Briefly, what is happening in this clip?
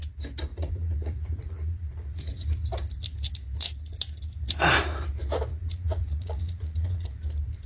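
Steel slip-joint pliers clicking, scraping and rattling against the tight plastic wiring connector of a Prius electric coolant heater pump as it is pried loose.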